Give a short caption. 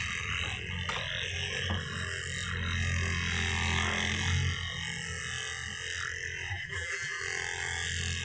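Handheld percussion massage gun running, its head hammering rapidly against a leg in a continuous rattling buzz.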